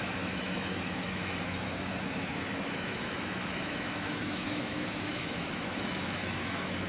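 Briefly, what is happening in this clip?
Airbus A380 with four Rolls-Royce Trent 900 jet engines on final approach, gear down.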